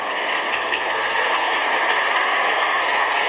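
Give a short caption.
Heavy rain falling steadily on a roof, an even hiss of drops with no breaks.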